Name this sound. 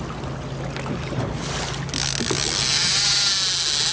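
boat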